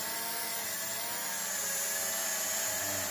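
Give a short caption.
Small foldable TC-3 quadcopter drone's motors and propellers starting up suddenly and whining steadily as it takes off and hovers.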